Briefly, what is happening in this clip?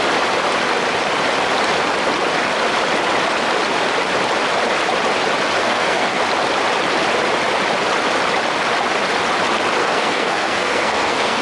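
Shallow rocky stream running over stones and small cascades: a steady, unbroken rush of water.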